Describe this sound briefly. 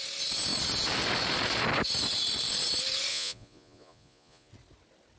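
Handheld electric angle grinder with a cutting disc slicing through PVC water pipe.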